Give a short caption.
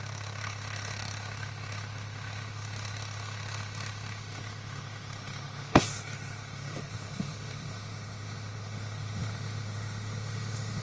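Swaraj 855 tractor's diesel engine running steadily while pulling a laser land leveller.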